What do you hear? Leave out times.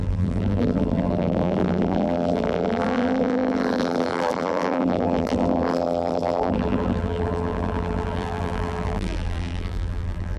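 Cars accelerating away one after another, their engines revving up and down.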